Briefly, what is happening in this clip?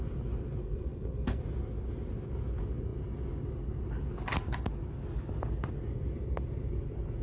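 Handling noise over a steady low hum.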